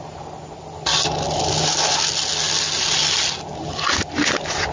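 Small foam beads pouring out of a plastic jar onto slime. A rustling hiss starts suddenly about a second in and lasts some two and a half seconds, followed by a few light clicks near the end.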